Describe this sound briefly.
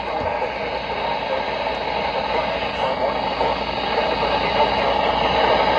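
Static hiss from a weather radio's speaker on the weather band, growing steadily louder.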